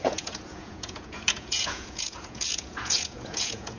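Hand ratchet clicking in short strokes, about two a second from about one and a half seconds in, as it turns the bolts that jack the water pump out of a BMW E36 M3's engine.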